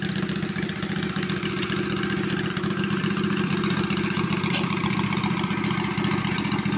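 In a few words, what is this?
tractor engine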